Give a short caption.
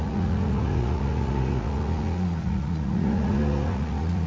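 Off-road side-by-side's engine running steadily at low revs.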